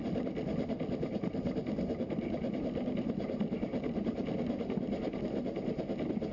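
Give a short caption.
Narrow-gauge steam locomotive, Isle of Man Railway No. 4 Loch, a Beyer Peacock 2-4-0 tank engine, running steadily under power up a steep gradient: a continuous low rumble of exhaust and wheels on the rails.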